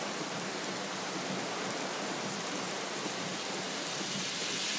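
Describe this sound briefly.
Steady rushing wash of a flooded, muddy river in spate mixed with heavy typhoon rain.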